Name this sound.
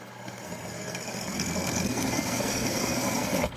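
file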